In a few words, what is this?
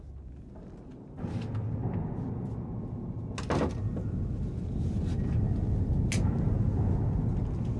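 rumble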